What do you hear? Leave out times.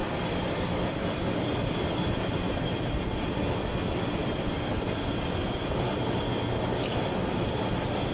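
Heavy vertical lathe turning a large metal ring, its cutting tool working the face: a steady machine hum with a thin, steady high-pitched whine from the cut.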